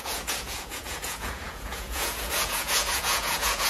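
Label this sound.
sponge scrubbing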